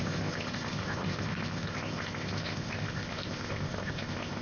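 Two beer-battered tilapia fillets frying in hot oil in a skillet: a steady sizzle with scattered small pops and crackles.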